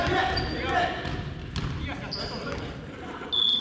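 Volleyball practice in a large gym: voices echoing around the hall, with scattered ball impacts and one sharp smack near the end.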